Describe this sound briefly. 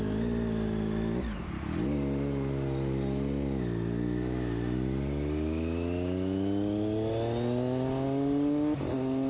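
Sport motorcycle engine under acceleration while riding. The revs climb and drop sharply at several gear changes.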